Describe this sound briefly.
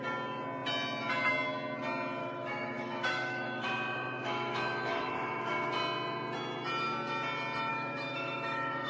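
A concert of ten church bells tuned in A, cast by Barigozzi in 1950, playing an allegrezza: rapid strikes from the lever keyboard in a lively traditional tune, the bells' tones ringing over one another.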